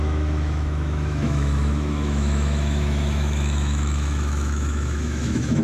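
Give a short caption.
John Deere 1025R subcompact tractor's three-cylinder diesel running steadily, its pitch rising and falling gently a couple of times.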